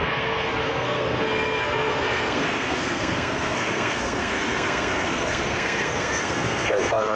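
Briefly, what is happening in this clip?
Twin rear-mounted turbofan engines of a Bombardier CRJ900 airliner on short final, gear down, giving a steady, even jet noise with a faint hum in it.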